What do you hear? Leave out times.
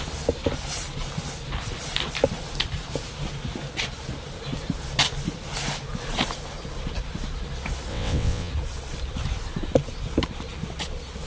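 Footsteps of a person walking over dirt and a stone-paved path: a string of light, irregular taps and scuffs over a low rumble.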